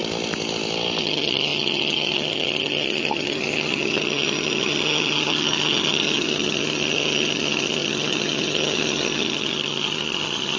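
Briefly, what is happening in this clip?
Stihl MS 261 two-stroke chainsaw cold-started by its pull cord after months of sitting: the engine pops briefly and dies.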